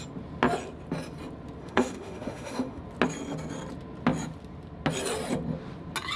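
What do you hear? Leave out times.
Kitchen knife chopping a vegetable on a wooden cutting board: irregular sharp knocks, with short scrapes as the blade and hand sweep across the board.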